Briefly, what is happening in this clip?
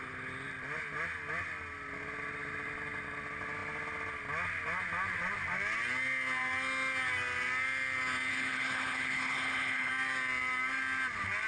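Snowmobile engine running under way through deep powder, heard from on the sled: a steady engine note that dips briefly a few times.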